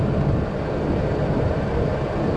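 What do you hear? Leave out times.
Heavy diesel machinery running steadily, with a few sharp metal clanks and short high squeaks over it.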